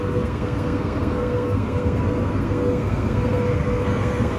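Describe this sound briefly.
Standing VL80-series electric locomotive running its on-board equipment: a steady whine over a low rumble, growing slightly louder as it is approached.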